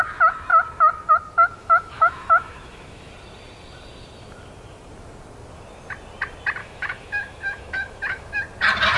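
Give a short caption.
Turkey calling.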